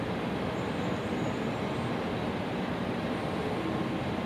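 Steady cabin noise inside an N700 series Shinkansen passenger car: an even rumble and hiss that holds at one level.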